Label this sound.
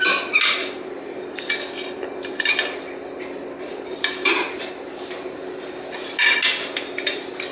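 carburetor parts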